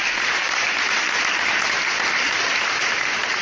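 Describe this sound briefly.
Audience applauding.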